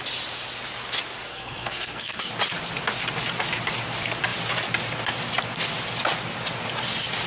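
Small squeegee scraping across window film on a plastic window pane to push out air bubbles: a run of irregular light clicks and short scrapes starting about one and a half seconds in.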